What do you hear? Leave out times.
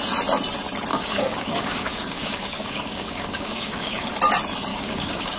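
Chicken curry simmering in an iron kadai over a wood fire, a steady bubbling hiss.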